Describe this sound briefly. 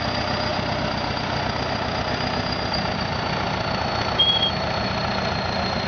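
Diesel engine of a ChTZ T-130/T-170 crawler bulldozer running steadily with a dense low rumble while the machine pushes earth, with a thin high whine drifting slightly in pitch above it.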